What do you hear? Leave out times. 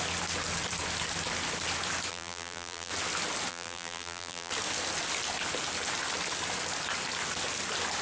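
Heavy rain falling steadily, with many individual drops ticking sharply on a surface.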